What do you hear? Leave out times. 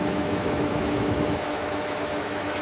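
Induction hardening machine for brake shoes running: a steady, high-pitched whine over a constant machine noise.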